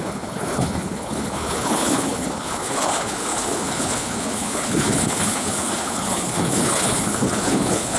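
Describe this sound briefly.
Wind buffeting the microphone over choppy sea waves washing against a concrete pier, in gusts that rise and fall.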